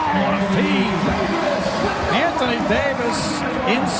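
Television play-by-play commentary over steady arena crowd noise at a basketball game.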